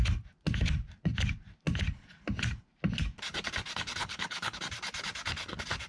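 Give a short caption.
Hand-sanding a small scrap-wood handle to round it into a curve.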